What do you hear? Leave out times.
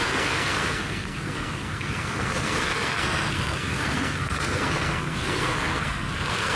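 Small waves washing at the shoreline.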